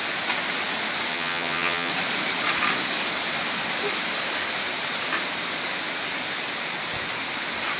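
Strong wind rushing through trees and their leaves: a steady hiss with no break.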